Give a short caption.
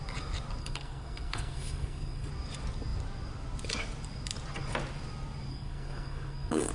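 Scattered small clicks and knocks from hand work on a car's front end: plastic retaining clips being pried out around the A/C condenser. They come over a steady low hum.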